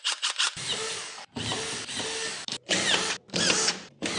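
Makita DFS452Z cordless brushless drywall screwdriver running: a quick string of very short trigger bursts, then several longer runs of about half a second each, some falling in pitch as the motor slows.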